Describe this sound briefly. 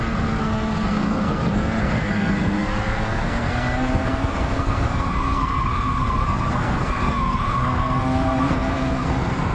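Rotax racing kart's 125cc two-stroke engine running hard. Its pitch climbs and drops again and again as it revs up on the throttle and falls back.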